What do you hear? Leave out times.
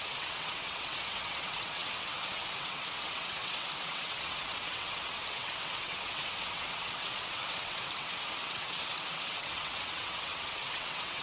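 Steady rain falling: an even hiss of many drops, with occasional sharper single drop taps standing out.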